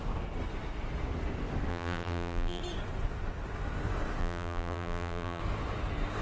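Honda Dio scooter's single-cylinder four-stroke engine running steadily while riding, mixed with a steady low rumble of wind on the microphone.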